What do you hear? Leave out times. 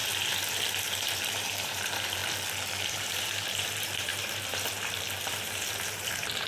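Marinated fish pieces shallow-frying in hot oil in a pan.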